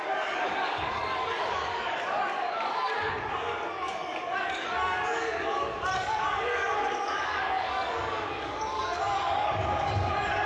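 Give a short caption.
A basketball dribbled on a hardwood gym floor during live play, low thuds under constant voices of players and spectators in a large hall.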